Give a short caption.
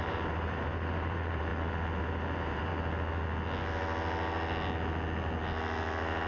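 Paramotor's two-stroke engine and propeller running steadily in flight, heard close up from the pilot's harness.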